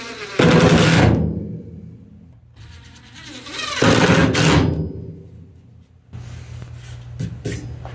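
Cordless impact driver sinking two 1 1/4 inch drywall screws into a pine board, two bursts of rapid hammering about a second long each, a few seconds apart.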